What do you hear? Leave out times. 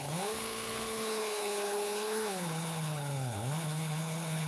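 Ported Husqvarna 576 XP two-stroke chainsaw with a dual-port muffler and a rev-limited ignition coil, running at full throttle while cutting discs off a log with a 28-inch bar. The engine pitch holds high and steady through each cut.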